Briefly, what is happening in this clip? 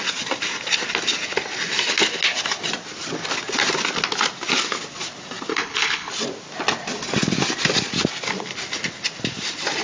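A sheet of origami paper rustling and crackling as it is folded by hand and its creases pressed down, in irregular short crackles.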